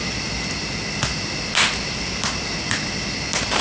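Five sharp clicks, spread over about two and a half seconds, as a finger flicks the head of a homemade strike-anywhere match coated with toy cap-gun cap compound. The last flick sets it alight.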